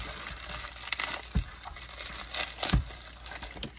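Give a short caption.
A plastic bubble mailer being handled and opened, crinkling and rustling, with several sharp knocks as the package is moved about.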